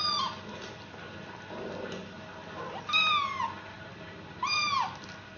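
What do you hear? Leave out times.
Kittens mewing.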